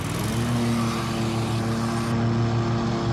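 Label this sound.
riding mower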